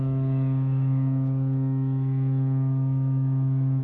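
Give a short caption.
Cruise ship Disney Magic's horn sounding two long, deep, steady blasts.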